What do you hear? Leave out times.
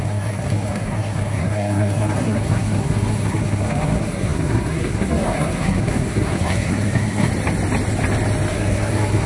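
Heavy diesel engine of a Komatsu PC200 crawler excavator running steadily close by.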